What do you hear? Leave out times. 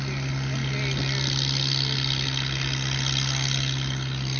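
Oliver 66 tractor engine running at a steady speed, one low drone that holds the same pitch throughout.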